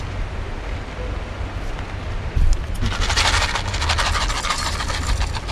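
Foil soup-mix packet crinkling and rustling as it is torn open and handled, with a dense crackle starting about two and a half seconds in and lasting a second and a half.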